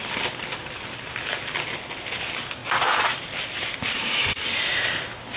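Paper napkins rustling and crinkling as they are unfolded and handled, with a single sharp tap about four and a half seconds in.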